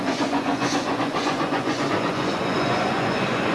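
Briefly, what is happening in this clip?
Cockerill steam locomotive pulling away with its train.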